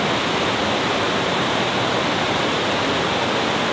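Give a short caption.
Roaring water of a small cascade on a boulder-strewn mountain stream, rushing steadily over and between the rocks.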